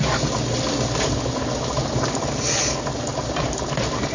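A pot of potatoes boiling steadily on the stove, alongside the light sizzle of butter melting into caramelized onions in a skillet. A spatula knocks against the pan a few times, loudest near the end, and there is a short hiss a little before that.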